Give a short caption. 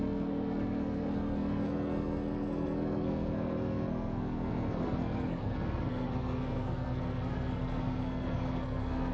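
Caterpillar 3126 inline-six diesel in a Freightliner FL70 truck running steadily.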